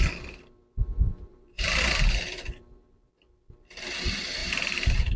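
Industrial single-needle lockstitch sewing machine stitching in short runs of about a second each, stopping between them, as the end of the seam is backstitched to lock it.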